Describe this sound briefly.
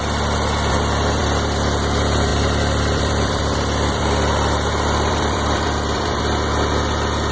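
Kohler Magnum 20 air-cooled twin-cylinder engine of a Simplicity 20 HP lawn tractor idling steadily with the hood up, its even running note unchanged throughout.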